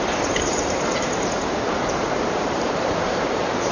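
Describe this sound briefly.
Outdoor ambience.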